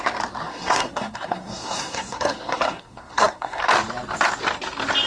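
Irregular clicks and knocks of carded and boxed toy packages being handled and shifted on store shelves and pegs.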